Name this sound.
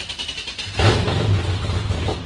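engine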